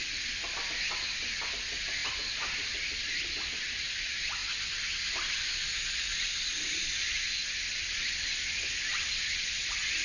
竹25鄉道, Qionglin Township - Evening mountain
sound of birds, Insects sound, Evening mountain, Binaural recordings, Sony PCM D100+ Soundman OKM II
15 September 2017